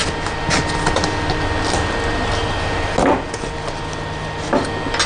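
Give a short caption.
A laser cutter runs with a steady low hum while cardboard sheets are lifted and shifted in its bed, with light rustles, clicks and a knock. The hum cuts off, and scattered sharp taps and knocks follow as a panel is fitted onto an aluminium-extrusion frame.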